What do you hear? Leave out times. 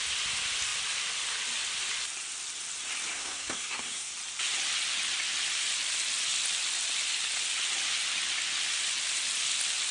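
Chicken pieces deep-frying in hot oil in an iron kadai, a loud, steady sizzle whose level jumps up and down at several cuts.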